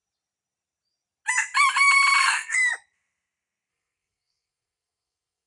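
A red junglefowl cock crowing once, close and loud: a short crow of about a second and a half that opens with a couple of clipped notes and ends with a drop in pitch.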